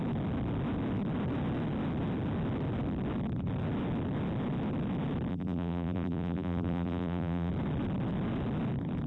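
Loud, steady wind rumble on the microphone together with the tyre and rolling noise of a mountain bike riding fast along a woodland trail. It drops away sharply near the end as the bike slows.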